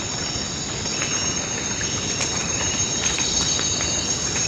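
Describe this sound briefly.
Steady high-pitched chorus of insects trilling in several layered pitches, with a fast pulsing texture, over a light trickle of shallow water running across gravel and a few faint clicks.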